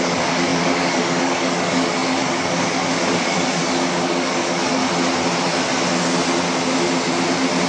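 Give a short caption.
Airbus A400M Atlas taxiing, its four TP400-D6 turboprop engines and eight-bladed propellers running steadily at taxi power: a loud, even propeller drone with a hum of several pitches over turbine hiss and a faint high whine.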